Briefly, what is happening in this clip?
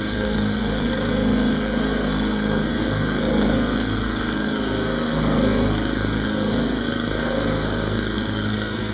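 Benchtop milling machine spindle running at about 1500 RPM while an end mill takes a slow, light finishing pass along an aluminum blank. The motor and cutting noise is steady and even.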